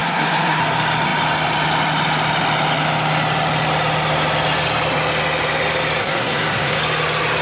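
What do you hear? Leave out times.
Diesel engine of a small crawler dozer running at a steady pitch that shifts up and down a few times.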